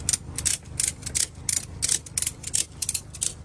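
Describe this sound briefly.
Ratchet tie-down strap buckle clicking as it is worked by hand.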